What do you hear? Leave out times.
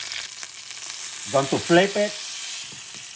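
Ostrich steak frying in hot sunflower oil in a cast-iron skillet: a steady high sizzle.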